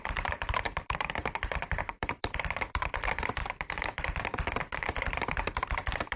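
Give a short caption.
Fast typing on a Newmen GM326 75% mechanical keyboard with Jixian red switches and thick XDA PBT keycaps: a rapid, continuous patter of keystrokes.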